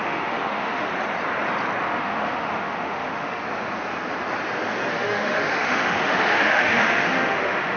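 Road traffic: a steady wash of passing-vehicle noise that swells to a peak about six to seven seconds in, as a vehicle goes by, then fades.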